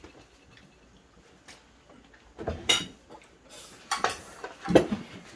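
A serving spoon clattering and scraping in a rice cooker pot and against dishes as rice is dished out. A few sharp clinks come in the second half.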